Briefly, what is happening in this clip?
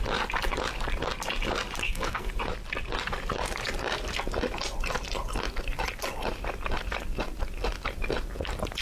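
Close-miked chewing and biting of deboned chicken feet in sauce: a dense run of crunchy, wet bites and chews.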